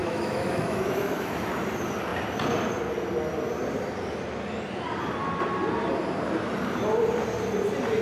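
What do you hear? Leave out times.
Radio-controlled model cars driving on a hall floor, their motors whining and gliding up and down in pitch as they speed up and slow down.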